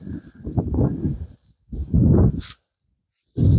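Gusts of wind buffeting the microphone in irregular low rumbling bursts, with a sudden dead-silent gap near the end.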